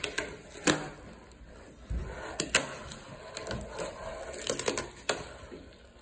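Fingerboard rolling on a wooden tabletop, its small wheels giving a soft rumble, broken by several sharp clacks as the board is popped and lands during tricks.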